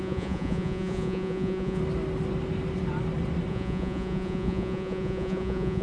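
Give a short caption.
Airbus A320 cabin noise while taxiing, its IAE V2500 engines running at idle: a steady low drone with a constant hum tone running through it.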